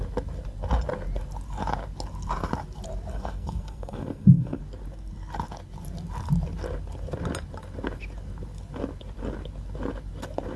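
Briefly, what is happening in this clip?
Close-up biting and chewing of a chunk of chalk: a steady, irregular run of dry, crumbly crunches.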